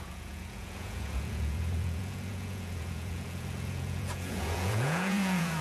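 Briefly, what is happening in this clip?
2010 Ford Focus engine idling steadily.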